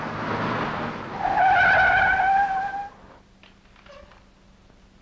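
A car comes in fast, its engine and tyre noise starting suddenly, then its tyres screech in one steady squeal for about a second and a half as it brakes, cutting off about halfway through.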